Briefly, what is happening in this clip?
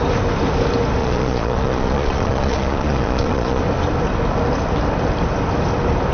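Bell ringing in the distance.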